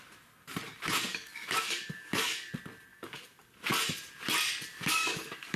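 A manual transmission being bumped with the feet onto a Kubota diesel's adapter plate: a series of about seven metal knocks and clanks, some ringing briefly, as the tight-fitting gearbox is forced into place.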